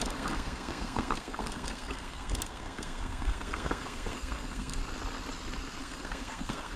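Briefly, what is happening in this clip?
Ibis Ripmo mountain bike riding over a rocky trail: steady wind rumble on the microphone, with tyre noise and scattered clicks and rattles from the bike.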